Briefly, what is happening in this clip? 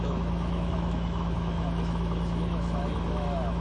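Piper PA-32 Cherokee Six's six-cylinder piston engine and propeller heard from inside the cockpit, running steadily.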